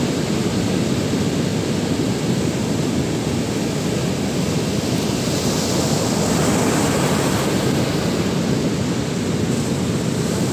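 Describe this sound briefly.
Surf breaking on a sandy beach: a steady rush of waves, with wind on the microphone filling the low end.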